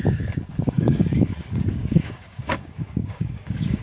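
Irregular rustling and handling noise close to the microphone, with one sharp click about two and a half seconds in.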